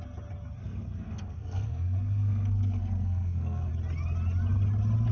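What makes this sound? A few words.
vehicle engine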